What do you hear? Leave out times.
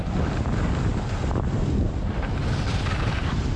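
Wind rushing over a helmet-mounted camera's microphone during a downhill ski run, mixed with the hiss and scrape of skis on packed, chopped-up snow.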